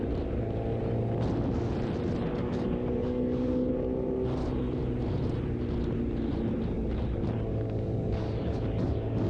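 Honda CBR1000RR's 999 cc inline-four running through an SC-Project aftermarket exhaust while riding at cruising speed. Its steady note breaks up about halfway through and settles again near the end.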